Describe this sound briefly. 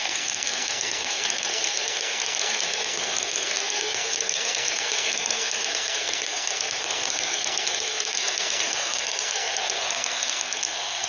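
Model trains running on the track: a continuous fine clicking rattle of small metal wheels over the rails and joints as a line of tank wagons rolls past.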